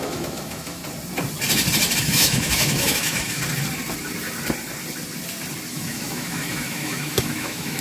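Water rushing through the copper piping and mixing valve of a water heater as a valve is opened, with a louder hissing surge for about a second and a half, starting about one and a half seconds in, then a steadier flow with a couple of light clicks.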